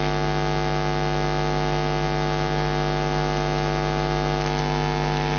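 Steady electrical mains hum, a buzzy tone with many overtones that holds unchanged.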